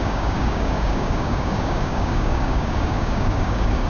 Santos, Brazil - Mar de Santos / Sea of Santos
Mar de Santos, entre os canais 4 e 5. Sea of Santos, between the 4th and 5th canals of the city. Recorded using TASCAM DR-05